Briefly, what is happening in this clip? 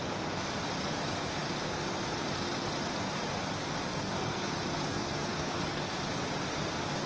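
Blast furnace being tapped: a steady, even rushing noise of molten iron, gas and flame pouring from the taphole into the cast house.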